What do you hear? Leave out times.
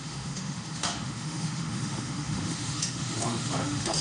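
Pieces of roast pork sizzling in hot oil in a stainless steel frying pan.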